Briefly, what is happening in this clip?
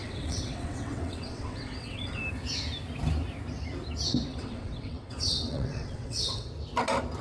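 Cockatiels chirping softly in short calls.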